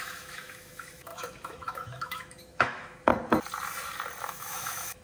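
A drink being mixed in a glass with a handheld battery frother: liquid swishing, and three sharp clinks of the frother against the glass about three seconds in.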